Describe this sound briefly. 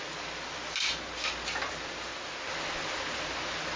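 Ridgid table saw's belt-drive motor assembly being worked into place on its mount.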